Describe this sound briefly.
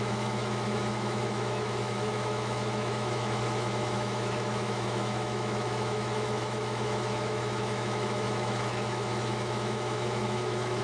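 Metal lathe running steadily at speed, a titanium tube spinning in its chuck: an even motor-and-gear hum with a thin steady whine above it.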